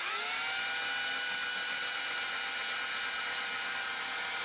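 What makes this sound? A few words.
chainsaw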